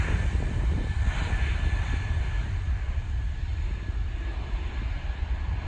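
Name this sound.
jet engine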